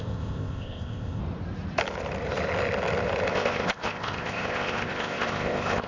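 Plastic toy car wheels rolling and grinding along a rough concrete wall top under a pushing hand, starting with a click about two seconds in and running as a steady rough rumble, with a short knock near the middle.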